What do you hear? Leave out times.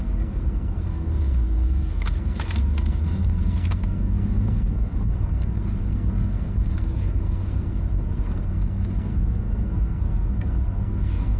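Inside a Jeep's cabin crawling along a snowy off-road trail.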